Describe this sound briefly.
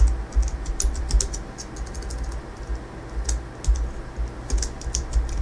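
Typing on a computer keyboard: irregular bursts of keystrokes with short pauses between them.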